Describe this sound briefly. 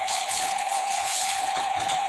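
A hand rubbing a mustard slather into a raw brisket lying on plastic wrap: wet squishing and crinkling with many small clicks. Under it runs a steady hum.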